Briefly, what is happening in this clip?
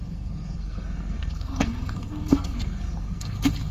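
A pot still of mango mash bubbling and trickling over a low steady rumble, with a few light clinks of aluminium as a plate is set inside the top pot.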